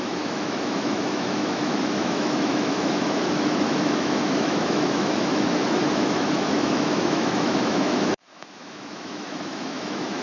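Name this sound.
background noise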